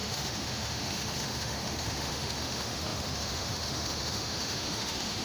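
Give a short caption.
New Holland 8070 combine harvester running while cutting sunflowers: engine and threshing machinery giving a steady drone.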